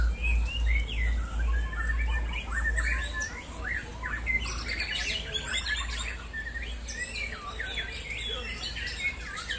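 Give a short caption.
Several caged white-rumped shamas (murai batu) singing at once against each other: dense, overlapping whistles, trills and rapid chattering phrases. A steady low rumble runs underneath.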